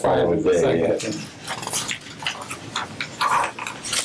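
Speech: voices talking at a meeting table, low and partly overlapping, with papers being handled and turned.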